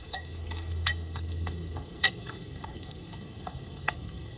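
Onion, ginger and garlic sizzling in hot oil, a steady hiss with scattered crackling pops as they fry until fragrant.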